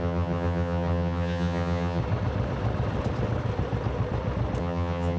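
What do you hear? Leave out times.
Royal Enfield motorcycle engine idling steadily, a rapid, even thumping.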